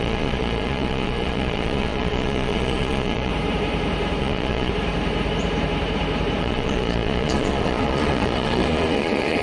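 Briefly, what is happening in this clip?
Electric multiple-unit commuter train at a station platform.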